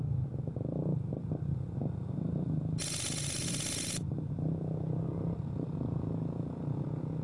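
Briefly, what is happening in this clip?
Honda ADV150 scooter's single-cylinder engine running steadily while riding, with a few light knocks.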